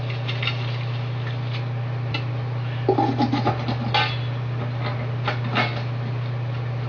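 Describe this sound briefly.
Metal cooking pot and its lid clinking and clanking as the lid is handled and set on the pot.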